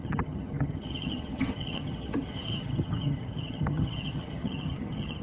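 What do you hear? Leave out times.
Insects chirping in a steady, evenly pulsing high trill.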